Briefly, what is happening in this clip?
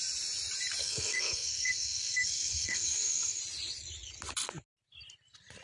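Small toy quadcopter's propellers and motors whining high and steady as it hovers.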